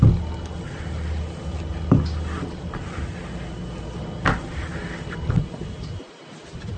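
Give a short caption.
Bamboo rolling pin rolling out pie crust dough on a plastic mat: a low, steady rolling rumble with several sharp knocks at irregular intervals as the pin and mat bump the table.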